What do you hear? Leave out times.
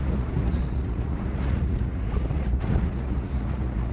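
Wind buffeting the microphone of a camera on a moving bicycle: a steady low rumbling noise with brief louder gusts throughout.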